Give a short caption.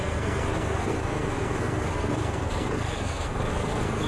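Sport motorcycle engine running steadily while riding in slow city traffic, under a continuous rush of road noise.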